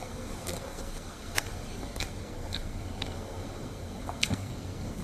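Close-miked chewing of soft cake, with sharp wet mouth clicks and lip smacks about once a second.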